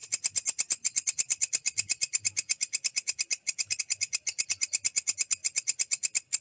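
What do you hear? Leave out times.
Walang kecek katydid calling.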